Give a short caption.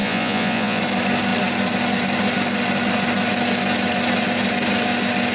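Electric pump motor running steadily with a constant hum, while water jets from a hand-held spray wand into a metal bucket with a hiss.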